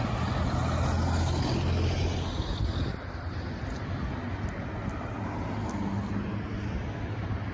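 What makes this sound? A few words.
bus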